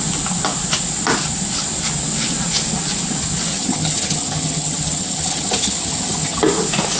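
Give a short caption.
Scattered faint clicks and taps of hands handling parts on a motorcycle near the rear brake fluid reservoir.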